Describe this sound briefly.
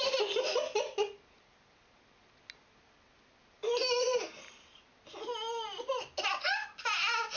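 A toddler laughing and vocalizing in high-pitched bouts that bend up and down in pitch, with short quiet pauses between them.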